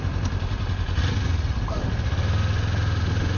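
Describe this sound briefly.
Kawasaki Ninja 400 parallel-twin engine idling.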